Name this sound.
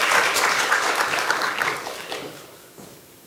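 applause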